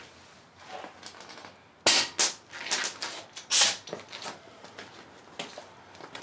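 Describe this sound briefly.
Clicks, knocks and a few short sharp hisses from a tire pressure gauge being handled and pressed onto a spare tire's valve stem to check its air pressure.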